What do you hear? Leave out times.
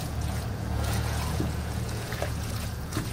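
A silicone spatula stirring a moist, creamy shredded-chicken filling in a pan, giving a soft wet squishing with a few light scrapes, over a steady low hum.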